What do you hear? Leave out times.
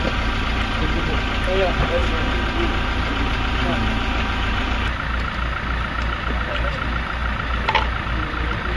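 Stretched Toyota SUV hearse's engine idling steadily with a low regular throb, with voices in the background and a few sharp knocks.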